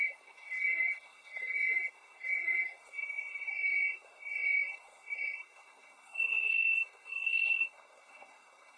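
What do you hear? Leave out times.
Greater hoopoe-lark singing: clear piping whistles in two phrases.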